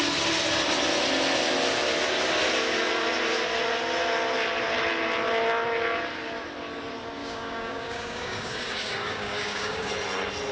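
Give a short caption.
Several racing motorcycle engines at high revs going past, their pitch sliding up and down.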